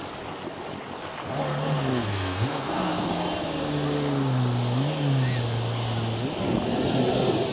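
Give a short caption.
Jet ski engine running amid wind and splashing water.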